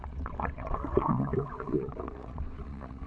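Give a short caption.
Muffled underwater sound picked up by a submerged camera: a steady low hum, with scattered knocks and clicks.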